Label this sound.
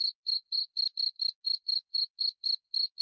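cricket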